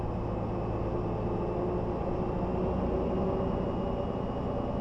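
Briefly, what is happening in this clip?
Heard from inside the cabin, a 1992 MAN SL 202 city bus's diesel engine pulls under load.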